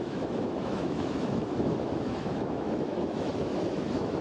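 Wind buffeting the microphone, a steady loud rush, with road traffic faintly beneath it.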